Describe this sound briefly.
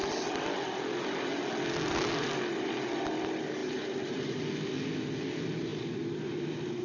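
Pack of dirt modified race cars racing on a dirt oval, engines running hard and rising and falling in pitch as the cars pass and come off the corners.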